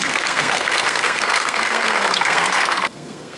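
Audience applauding, a dense patter of many hands, cut off suddenly about two and a half seconds in, leaving faint room tone.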